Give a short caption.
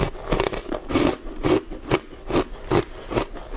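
Biting and chewing big mouthfuls of refrozen shaved ice.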